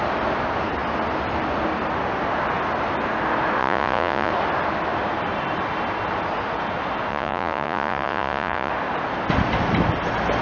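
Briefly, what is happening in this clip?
Steady, even rumble of distant demolition-site machinery, hydraulic excavators working rubble.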